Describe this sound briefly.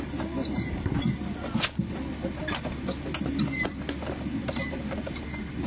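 Miniature live-steam locomotive in steam: a steady hiss and low hum with irregular sharp clicks and knocks throughout.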